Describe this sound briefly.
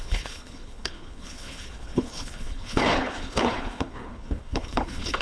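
Metal parts of a BMW S54 Vanos unit clicking and knocking as they are handled on a workbench.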